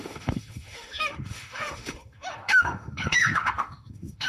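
Partridges (teetar) calling while squaring up to fight: a string of short, harsh cries with quick pitch sweeps, loudest a little under three seconds in and again near the end.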